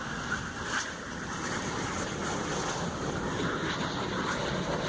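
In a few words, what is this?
jet engine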